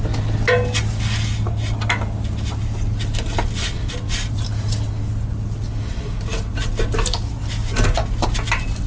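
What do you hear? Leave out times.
Scattered metallic clinks and knocks as a twin-disc clutch assembly is shifted and seated onto the flywheel's alignment dowels.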